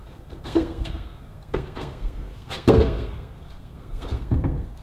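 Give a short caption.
A climber's hands and shoes thudding and slapping against the holds and wall panels of an indoor bouldering wall, a steady string of knocks and thumps through the whole climb.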